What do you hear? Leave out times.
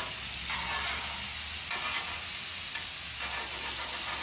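Pork steaks and butter sizzling steadily on a Blackstone flat-top griddle.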